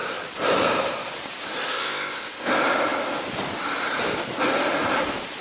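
A person breathing hard while walking, in a steady run of noisy breaths about one a second.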